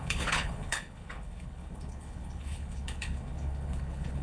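Metal ladle scraping and clinking against a wok while onion and garlic are stirred in hot oil, with several quick scrapes in the first second, then a faint frying sizzle and a few light clinks.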